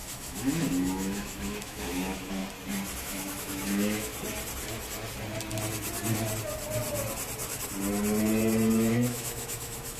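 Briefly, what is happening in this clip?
Coloured pencil rubbing softly on the paper of a colouring book as a child colours.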